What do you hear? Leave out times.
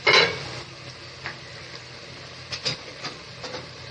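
A spoon stirring chicken masala in a cooking pan, with irregular scrapes, clinks and knocks of metal on the pan over a faint sizzle.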